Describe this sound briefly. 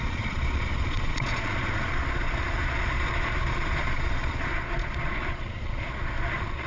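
Off-road motorcycle running over a rough rocky dirt track, heard muffled through a helmet-mounted camera with wind noise on the microphone and a few sharp clicks.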